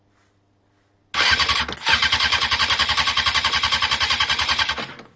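Motorcycle engine turned over on its electric starter with the spark plugs out, cranking in a rapid, even chug for about four seconds from about a second in. This is a compression test on cylinder two, which comes up near the 200 psi mark.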